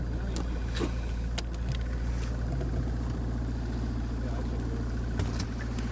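Boat's outboard motor running steadily at low speed, with a few light clicks and knocks as a fish is handled in a landing net.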